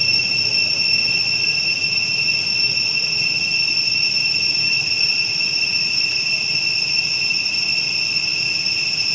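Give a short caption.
Steady, high-pitched insect drone at several fixed pitches over a low rumble.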